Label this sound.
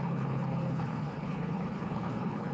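truck engine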